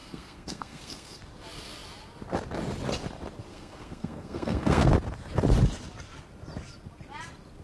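Footsteps on paving and the swish of a silk kung fu uniform during a xingyiquan cannon-fist (pao quan) movement, with two louder thuds about four and a half and five and a half seconds in.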